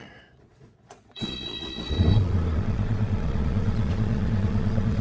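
Kubota mini excavator's diesel engine being started: about one and a half seconds in, the starter whirs briefly, then the engine catches and runs steadily.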